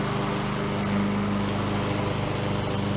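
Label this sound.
lawn mower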